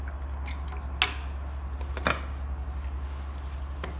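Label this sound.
food chopper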